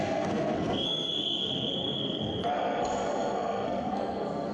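A referee's whistle blown in one long, steady blast about half a second in, over the noise of a futsal game in a large sports hall.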